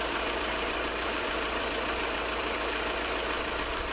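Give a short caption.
2014 VW Crafter van's four-cylinder diesel engine idling steadily, heard from underneath the van. It is running on freshly changed oil while being checked for leaks.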